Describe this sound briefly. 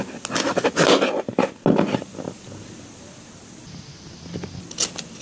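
Close-up handwork with paper rope: a run of small snips, clicks and rustles.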